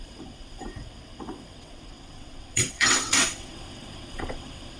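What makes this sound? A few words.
fork and bowl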